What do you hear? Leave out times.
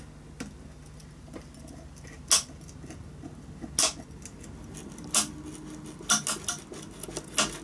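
Knife blade being pried into the glued joint between a violin's fingerboard and neck: sharp clicks and small cracks as the joint gives.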